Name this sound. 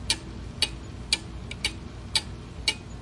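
clock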